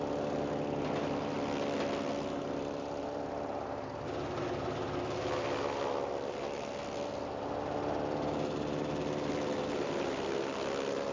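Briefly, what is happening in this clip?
Motorised chaff cutter chopping napier grass into fresh cattle feed, its motor running steadily throughout, the pitch dipping briefly now and then.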